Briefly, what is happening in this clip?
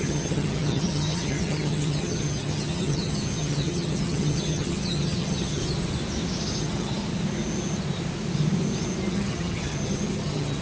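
Summer forest ambience by a pond.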